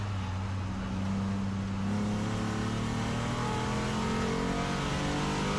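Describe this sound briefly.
Alfa Romeo 156 race car's 3.2-litre V6 engine heard from inside the cabin under racing load, its note rising and falling with throttle and gear changes.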